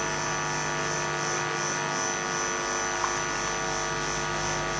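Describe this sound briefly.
Low steady electrical mains hum and hiss.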